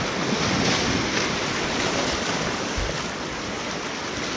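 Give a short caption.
Rushing whitewater of a fast river heard from a kayak running rapids, a steady roar with paddles splashing and a few low knocks, with wind buffeting the camera's microphone.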